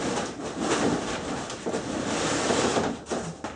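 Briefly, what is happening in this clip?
A large wall panel of 5 mm plywood on pine framing being tipped up and turned over by hand.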